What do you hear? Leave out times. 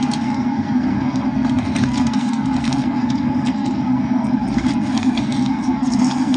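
A steady low hum of background noise with a few faint clicks.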